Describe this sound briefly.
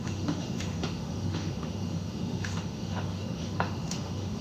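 Close-up mouth sounds of someone eating ripe mango by hand: wet chewing and lip smacks, with short sharp clicks scattered irregularly throughout, over a steady low hum.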